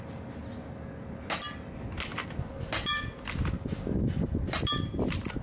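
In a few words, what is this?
airsoft pistol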